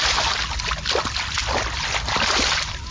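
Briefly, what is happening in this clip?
Hands splashing and sloshing in shallow muddy water, groping through the mud for fish.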